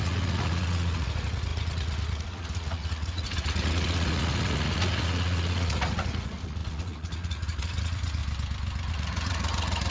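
Prodrive surface-drive mud motor running under power as the boat pushes into thick brush. Its revs drop and pick up again a couple of times, with branches scraping along the boat.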